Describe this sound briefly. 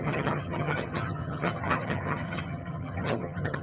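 Kobelco SK210 excavator's diesel engine running steadily under load with a low hum, with a few brief whines from the hydraulics and the scraping and crunching of soil as the bucket digs into and dumps onto the pile.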